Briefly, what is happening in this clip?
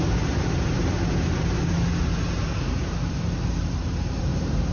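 Ryko Radius HT in-bay automatic car wash running: a steady hiss of water spray over a constant motor or pump hum.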